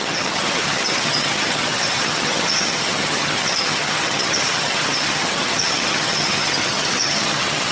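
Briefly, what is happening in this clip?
Small birds calling over a steady outdoor hiss.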